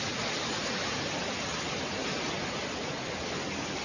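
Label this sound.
floodwater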